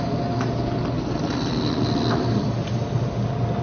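Steady background noise with a low hum and a faint higher tone running through it, with no speech.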